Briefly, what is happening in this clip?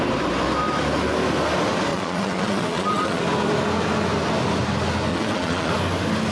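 Steady street traffic noise with fire trucks on the move.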